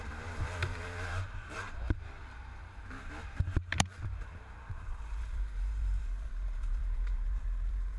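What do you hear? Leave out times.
KTM dirt bike engine running and revving as the bike is ridden, under a heavy low rumble.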